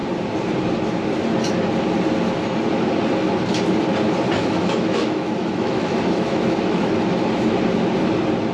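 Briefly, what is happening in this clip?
Electric tram running on its rails, heard from inside at the front of the car: a steady rumble of wheels on track under the hum of the electric drive, with a few sharp clicks.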